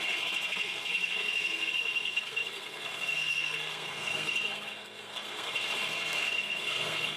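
Drill press with a twist bit boring through a steel plate: a steady high squeal of the bit cutting, with the motor humming underneath, until the cutting stops near the end. The operator takes the bit for getting dull.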